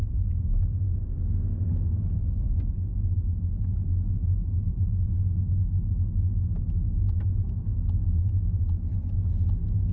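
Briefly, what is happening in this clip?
Car driving on the road, heard from inside the cabin: a steady low rumble of engine and tyre noise.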